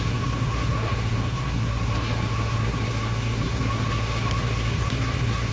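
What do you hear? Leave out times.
A vehicle engine idling steadily close by.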